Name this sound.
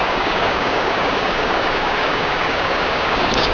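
stream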